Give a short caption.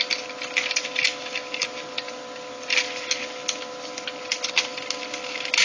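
Irregular plastic clicks and knocks of a large Transformers Dark of the Moon Ultimate Optimus Prime toy being handled, its parts moved and clicked into place, with a few louder snaps. A steady hum runs underneath.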